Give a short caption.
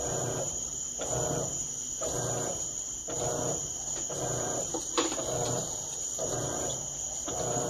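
Electrolux LT12F top-load washer agitating a full load during the wash stage of its Normal cycle.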